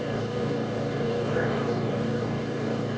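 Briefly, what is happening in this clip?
A motor running steadily, an even drone made of several fixed tones.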